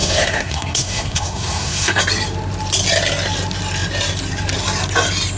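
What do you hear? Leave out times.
A metal spatula stirring and scraping in a wok, with repeated ringing clinks against the pan and food frying, over a steady low hum.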